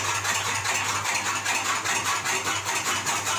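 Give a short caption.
Electric motor-driven chaff cutter running, its belt-driven flywheel blades chopping green fodder with a fast, even chatter over a steady low hum.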